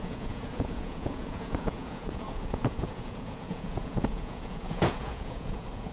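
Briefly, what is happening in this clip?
A moving passenger train heard from inside the carriage.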